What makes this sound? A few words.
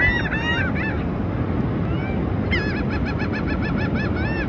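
gull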